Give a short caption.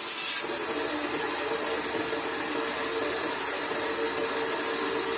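Large old vertical band saw running steadily, a constant hum with a strong high hiss.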